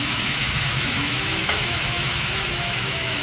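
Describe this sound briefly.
B-Train Shorty N-scale model trains running on layout track: a steady whirring hiss of wheels and small motors that does not change.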